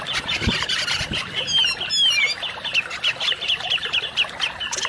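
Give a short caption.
Bird-lure recording of cucak jenggot (grey-cheeked bulbul) calls: dense, rapid chattering and chirping without a break.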